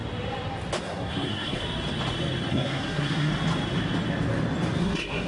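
Steady traffic rumble, with a sharp click about a second in and a thin, high, steady whine from about one and a half seconds in until shortly before the end.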